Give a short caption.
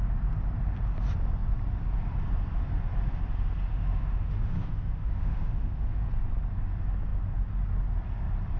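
Inside a London double-decker bus: a steady low engine and road rumble as the bus slows and stands at a bus stop, with a few sharp knocks and rattles from the bodywork, the loudest two late on.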